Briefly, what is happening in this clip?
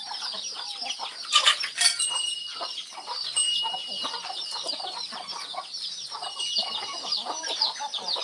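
A flock of chickens clucking and cheeping as they feed, with rapid high peeps running on without a break.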